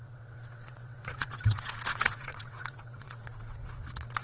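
Wrapper of a pack of football trading cards being torn open and crinkled. The crackling comes in two spells, from about a second in and again near the end.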